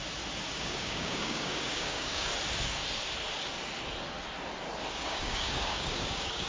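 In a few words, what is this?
pressure washer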